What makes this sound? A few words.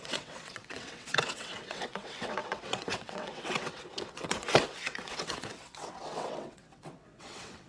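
paper bag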